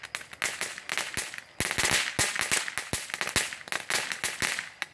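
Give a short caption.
Cracker Barrel ground firework.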